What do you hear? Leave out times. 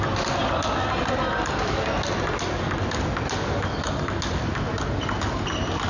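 Table tennis drill rally.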